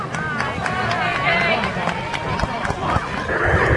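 Several people's voices overlapping outdoors, calling out and chattering, with no single clear speaker, from players and spectators around a baseball field.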